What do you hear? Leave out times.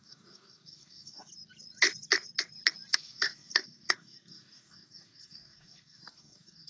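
A steady high insect trill over a low background rumble.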